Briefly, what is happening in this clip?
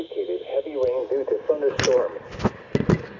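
A voice broadcast on NOAA Weather Radio, reading out a weather warning through a Midland weather alert radio's small speaker. It sounds thin and narrow, over a steady radio hiss.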